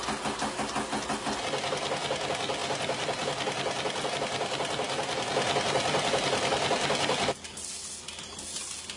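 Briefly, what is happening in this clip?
Coin-minting machinery.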